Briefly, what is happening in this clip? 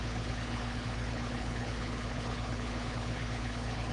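Steady rushing hiss of a gas brazing torch flame held on a copper joint, over a constant low hum.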